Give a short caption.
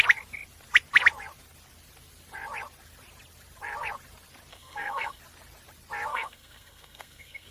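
Common quail calling: short calls repeated singly and in quick runs of two or three.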